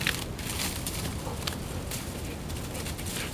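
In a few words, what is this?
footsteps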